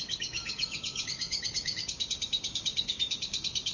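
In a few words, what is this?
lovebird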